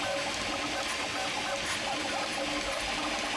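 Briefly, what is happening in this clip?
Prusa MK4 3D printer printing fast on input-shaping firmware: its stepper motors whir in several shifting tones as the print head moves, over a steady fan hiss, with occasional sharp ticks.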